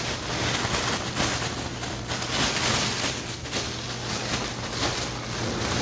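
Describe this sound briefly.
Thin disposable plastic gloves crinkling and rustling as they are handled, in irregular bursts, over a faint steady low hum.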